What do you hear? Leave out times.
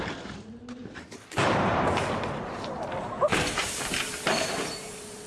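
BMX bikes and riders hitting pavement in a quickly cut run of street-riding crashes, with clattering knocks and scrapes. The sound changes abruptly at each cut.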